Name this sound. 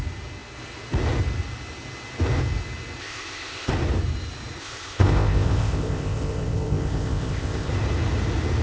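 jet engine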